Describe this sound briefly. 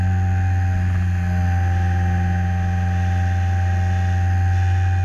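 Electric motor and propeller of a HobbyZone Super Cub LP model plane running steadily, picked up by a camera on board: a constant low hum with a whine of steady tones above it that shift a little in pitch as the plane flies.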